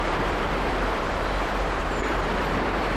villa roccabella le pradet
surplombant la méditerranée
Le Pradet, France